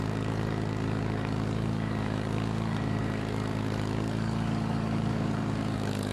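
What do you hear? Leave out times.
Farmall M tractor's four-cylinder engine running at a steady speed while it drives through snow.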